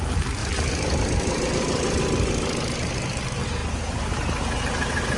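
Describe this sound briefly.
Ford Focus Mk3 1.6 petrol four-cylinder engine idling steadily with a diesel-like clatter, a tappet tick that the owner has been told may be the valve lifters.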